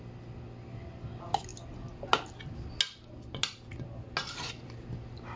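Metal spoon mixing raw chicken drumsticks with egg and seasoning in a bowl: four sharp clinks of metal against the bowl about a second apart, then a longer scrape near the end.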